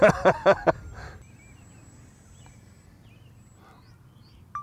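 A person laughs briefly in rapid bursts during the first second, then only faint outdoor background remains. A single short high tone sounds just before the end.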